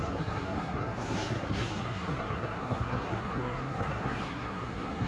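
Steady low rumbling background noise with a faint continuous hum and a few light knocks about four seconds in: the ambient noise of a large open market shed.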